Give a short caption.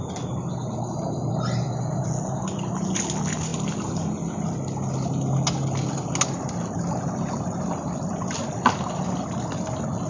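Garden fountain water trickling and splashing steadily.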